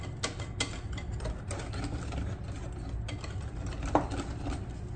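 Wire whisk beating thick cake batter by hand in a glass bowl, with irregular clicks and taps of the wires against the glass and a short squeak about four seconds in.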